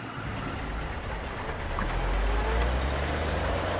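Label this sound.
truck engine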